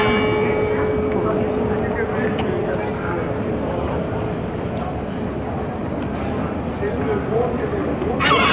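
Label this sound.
church bell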